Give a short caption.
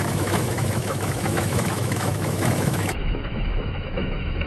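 Drum-type chicken plucker running: the motor spins the rubber-fingered base plate, tumbling scalded chickens against the rubber fingers on the drum wall with a steady rattling clatter and low rumble.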